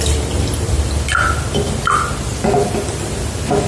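Liquid poured from two small energy-shot bottles into drinking glasses, heard faintly as drips and splashes, with a few short clinks and knocks as the glasses and bottles are handled and set down on the table.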